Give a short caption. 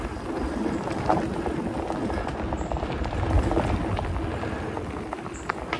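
Specialized Stumpjumper mountain bike riding fast over a packed-dirt singletrack: steady tyre rumble on the dirt, with scattered rattles and knocks as the bike jolts over the ground.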